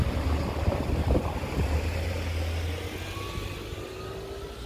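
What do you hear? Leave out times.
Outdoor street ambience with wind rumbling on the microphone.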